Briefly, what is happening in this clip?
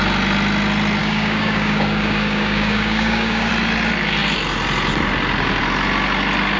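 JCB 3DX backhoe loader's diesel engine running steadily as the machine drives.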